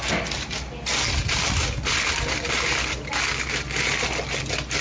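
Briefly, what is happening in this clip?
Aluminium foil crinkling and crackling as it is folded and pressed around a large whole fish, in dense irregular crackles throughout, over a steady low hum.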